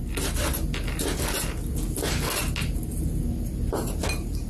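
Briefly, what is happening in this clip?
Kitchen knife chopping raw shrimp on a cutting board.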